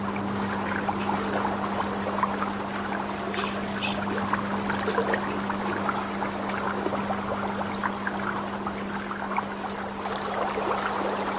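A crab picking at and eating a pomegranate aril in shallow water: many small wet clicks and crackles over a trickling-water hiss, with a steady low hum throughout.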